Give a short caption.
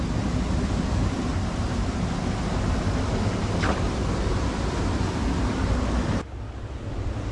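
Mountain stream water running steadily over rocks as a continuous hiss.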